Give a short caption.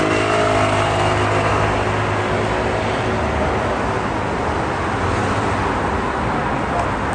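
Street traffic.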